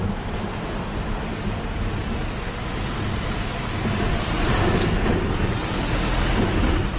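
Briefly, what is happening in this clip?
Steady rumble of wind on the microphone and rolling noise from a bicycle ride, with street traffic going by.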